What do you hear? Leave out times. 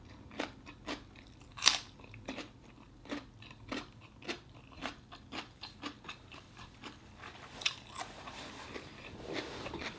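Mouth chewing.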